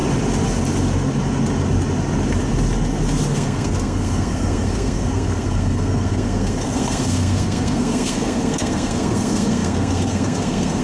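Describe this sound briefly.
Mitsubishi Pajero Sport's 2.5-litre four-cylinder turbodiesel running steadily while driving on a snow-covered road, heard from inside the cabin.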